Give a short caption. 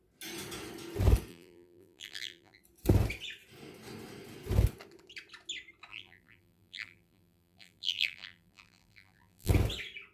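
Budgerigars chirping, with many short, high calls scattered throughout.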